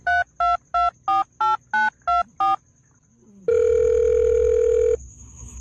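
Telephone keypad touch-tones: about ten quick two-tone beeps like a number being dialled, then a steady ringing tone for about a second and a half. Near the end comes a short rising call.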